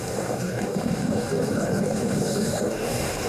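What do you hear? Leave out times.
Scuba regulator breathing heard underwater.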